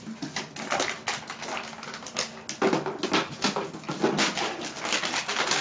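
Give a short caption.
Empty plastic water bottle being mouthed and batted across stone tiles by a Rhodesian ridgeback: irregular crackling and clattering, in clusters of quick clicks.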